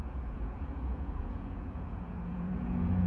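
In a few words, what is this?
rumble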